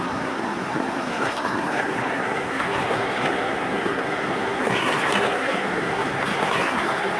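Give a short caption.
Fast-flowing river running over stones and rapids: a steady, even rush of water, with a couple of brief clicks.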